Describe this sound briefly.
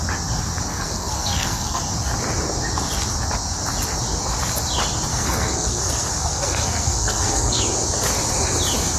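Steady high-pitched insect chorus, with footsteps on pavement and a few light clicks.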